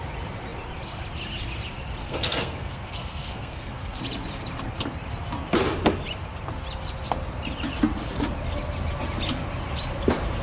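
A few sharp knocks and clatters as curbside junk is handled, the loudest about five and a half seconds in, over a steady low outdoor rumble. Short high bird chirps repeat through the second half.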